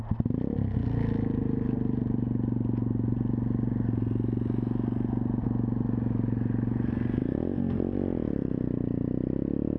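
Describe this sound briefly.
A Welsh Pit Bike 125cc single-cylinder four-stroke engine running under way. Its pitch rises and falls as the throttle is opened and closed.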